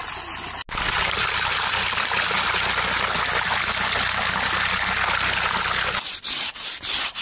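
Water from a garden hose pouring into a metal basin already part full, splashing steadily. It gets louder about a second in and stops about six and a half seconds in, followed by a few knocks.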